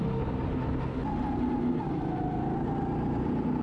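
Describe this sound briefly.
Go-kart's small engine running at speed, heard from the driver's seat.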